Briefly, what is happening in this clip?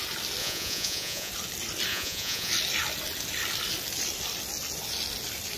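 A jet of water from a hose spraying onto concrete stairs, washing off wet volcanic ash: a steady hiss and splatter that swells and fades as the jet moves across the steps.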